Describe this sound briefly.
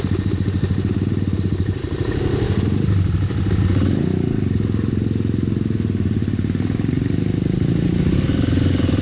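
Kawasaki KLX300R single-cylinder four-stroke dirt bike engine running steadily at low trail speed, close to the microphone.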